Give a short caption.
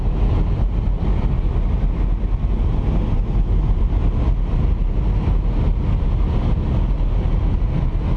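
Loud, steady aircraft engine and rushing-air noise inside a skydiving plane's cabin.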